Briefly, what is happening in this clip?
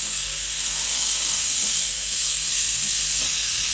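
Airbrush spraying paint: a steady hiss of compressed air, with a few short breaks where the trigger is let off.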